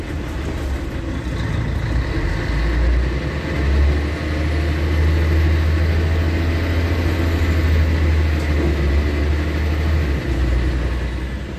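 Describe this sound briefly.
Scania L113CRL bus's rear-mounted six-cylinder diesel engine, heard from the rear seats.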